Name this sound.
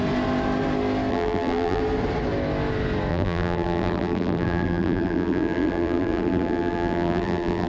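race car engine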